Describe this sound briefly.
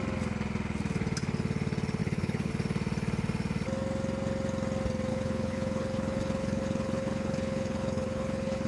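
Small fishing boat's engine idling steadily: an even mechanical hum with a steady whine over it, its pitch stepping slightly a few times.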